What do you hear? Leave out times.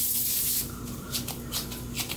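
Nitrile-gloved hands rubbing and patting a liquid illuminator onto facial skin: soft, faint rubbing.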